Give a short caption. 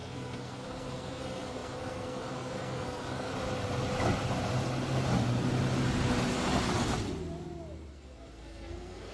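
Heavy diesel vehicle's engine running hard under load.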